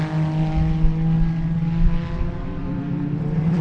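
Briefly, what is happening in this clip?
Race car engines running at speed on the circuit.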